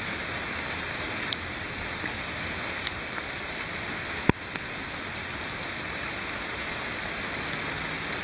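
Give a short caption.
Steady rain in a thunderstorm.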